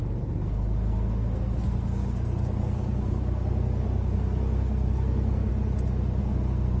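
Cessna Turbo 206's turbocharged six-cylinder Lycoming engine and propeller running steadily at taxi power, heard from inside the cockpit, getting a little louder about half a second in.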